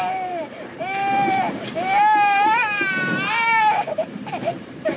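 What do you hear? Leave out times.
A toddler crying hard in repeated high wails, each one rising and falling in pitch.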